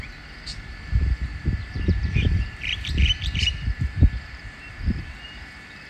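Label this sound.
bird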